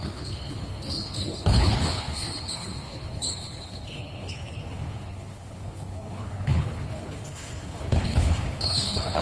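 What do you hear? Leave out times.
A futsal ball being kicked and hitting the court, with about a dozen sharp thuds spread irregularly and a short echo after each under the hall roof. Voices and a few brief high squeaks come in between the thuds.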